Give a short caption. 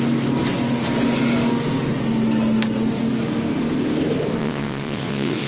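A charter fishing boat's engine running steadily under way, a low hum with water rushing along the hull.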